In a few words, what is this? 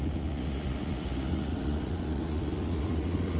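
truck engine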